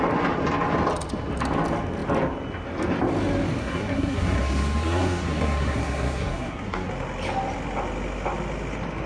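A heavy vehicle engine running, its low rumble swelling for a moment around the middle, with scattered clicks and knocks mixed in.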